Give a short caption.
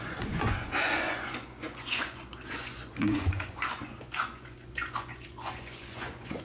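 Close-miked wet mouth noises of eating: chewing, lip smacks and clicks, coming irregularly.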